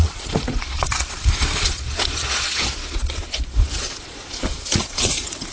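Dry firewood twigs crackling and snapping irregularly, with one sharp snap about five seconds in, over a low rumble.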